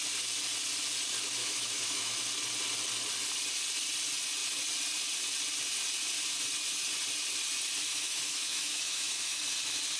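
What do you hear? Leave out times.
LEGO 8858 three-cylinder engine model running: a steady, rapid plastic clatter of its square pistons and rods going up and down, with a mechanical whir.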